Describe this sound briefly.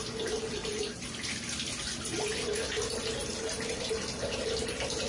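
Cold water running from a bathroom tap into the sink, with splashing as it is scooped onto a freshly shaved face and head for the post-shave rinse.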